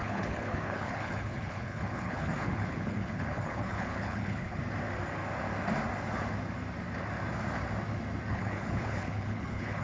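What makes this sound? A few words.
tamping machine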